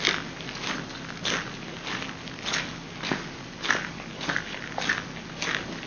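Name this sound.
footsteps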